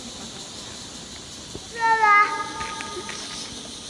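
A cat meowing once, a short slightly falling call about halfway through, over faint background hiss.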